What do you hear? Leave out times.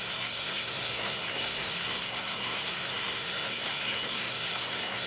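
1904 steam fire engine running at a pumping demonstration, giving off a steady hiss of steam.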